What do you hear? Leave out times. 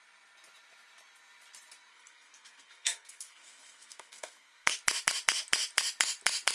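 Staple gun firing staples through upholstery fabric into a plywood chair shell: a few single shots.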